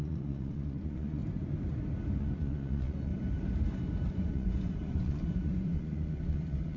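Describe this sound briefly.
Cabin noise inside a Boeing 737-900ER taxiing on the ground: the CFM56-7B jet engines run at low power under a dense, steady low rumble.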